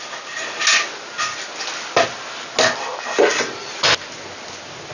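Sounds of a meal: about six short clicks and taps, roughly one every half second to second, the loudest about four seconds in, like utensils or fingers against a dish.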